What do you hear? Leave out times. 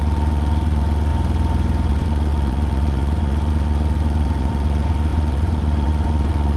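Hotpoint NSWR843C front-loading washing machine spinning at a constant speed: a steady low hum with a steady whine above it.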